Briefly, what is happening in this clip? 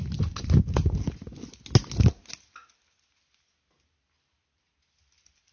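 African grey parrot working at the taped-on phone, its beak and feet tearing and crackling at the tape and the phone's casing right at the microphone, in two long bouts of loud scratching with a pause between.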